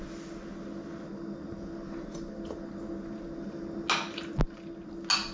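A metal spoon scraping and clinking against a ceramic soup bowl, with one sharp clink a little over four seconds in as the loudest sound, over a steady low hum.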